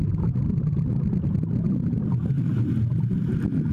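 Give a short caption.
Steady, muffled low rumble of water noise picked up by a camera held underwater, with fainter higher rushes coming and going now and then.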